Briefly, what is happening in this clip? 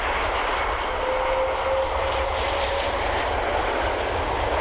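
Airbus A330 widebody jet landing.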